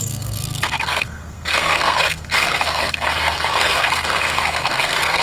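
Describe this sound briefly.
Hand-cranked coffee grinder crushing beans.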